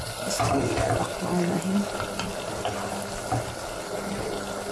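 Fried tinda slices being scraped from a frying pan into a clay pot of meat curry. There is a sharp scrape or click about half a second in, then a few light clicks of the spoon, over a faint sizzle.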